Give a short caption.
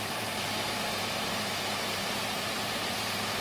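New Holland CR8080 combine harvester running steadily while its unloading auger empties soybeans into a trailer: an unbroken diesel engine and machinery drone.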